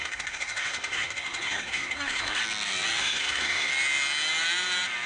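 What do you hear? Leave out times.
Small two-stroke racing motorcycle engine heard from on board at speed, its revs rising and falling through the corners, over wind noise.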